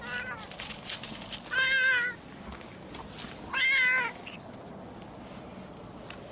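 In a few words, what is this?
cat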